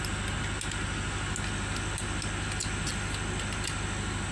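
Irregular sharp metal clicks of a ring spanner working a rocker-arm valve-clearance adjusting screw and lock nut on a Kubota M9000 diesel cylinder head. Under them runs a steady low hum.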